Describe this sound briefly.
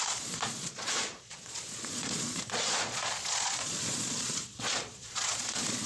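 Dry, gritty sand crunching and pouring from hands back into a pile, in a run of noisy rushes.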